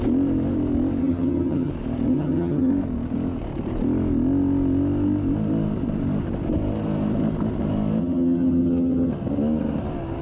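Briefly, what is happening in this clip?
Dirt bike engine running hard under the rider, its pitch repeatedly rising and falling as the throttle is opened and eased off.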